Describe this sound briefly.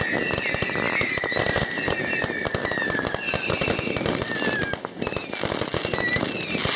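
Ground fireworks fountains spraying sparks with a dense, continuous crackle, overlaid by repeated short whistles that fall in pitch.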